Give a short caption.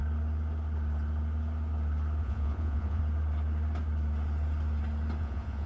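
Caterpillar 910 wheel loader's diesel engine running on a silage pit, a loud steady low drone.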